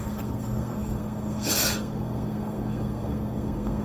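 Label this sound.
sniff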